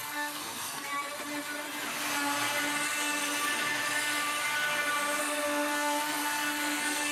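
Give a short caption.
CNC router's spindle whining steadily while its small end mill cuts into an end-grain ash blank.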